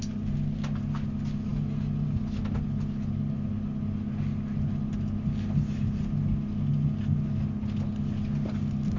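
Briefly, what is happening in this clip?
Inside a passenger train carriage: a steady low hum from the train's running gear, with a pulsing drone underneath and a few faint clicks scattered through.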